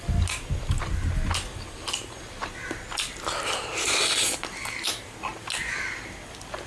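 Close-miked eating: wet mouth clicks and smacks while chewing, with a longer sucking, hissy stretch about three and a half seconds in as he bites into a curried chicken leg. A heavy low thump opens it, followed by a second or so of low rumbling.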